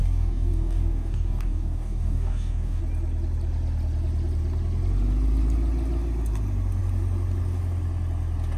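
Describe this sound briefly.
2016 Cadillac CTS-V's supercharged 6.2-litre V8 running at low revs as the car rolls slowly.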